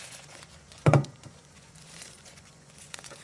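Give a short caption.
Slime being stretched and torn apart by hands, with a crinkly tearing sound and one sharp snap.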